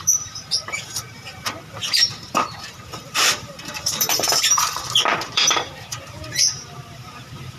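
Budgerigars chirping in short, scattered squeaky calls and clicks, the loudest a little past the middle.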